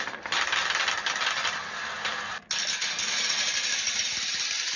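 Dozens of small colorful balls rolling and clattering together down a steel rail channel, a dense continuous rattle. It breaks off briefly about two and a half seconds in, then resumes.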